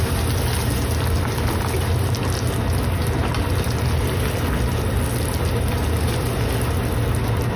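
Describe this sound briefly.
Pork and wakame soup simmering in a small aluminium saucepan, a steady bubbling with a few faint clicks scattered through it.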